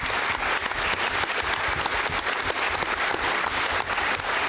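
Audience applauding: many hands clapping in a dense, steady clatter.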